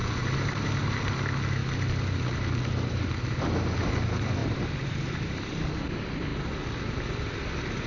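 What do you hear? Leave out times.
Motorcycle running on a ride through heavy rain: a steady hiss of rain and wet road noise with the bike's engine underneath.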